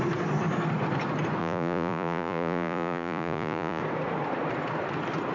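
Miniature railway passenger carriages rolling past close by behind a small steam locomotive: a steady rumble of wheels on the rails with light clicking.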